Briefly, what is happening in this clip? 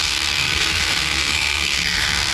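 Electric dog grooming clippers with a comb attachment running steadily, a continuous buzz whose tone wavers slightly as the blade skims through the dog's facial hair.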